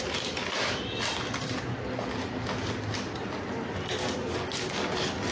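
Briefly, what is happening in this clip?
Scissors cutting open a foil chips packet: irregular snips and crinkles of the packet.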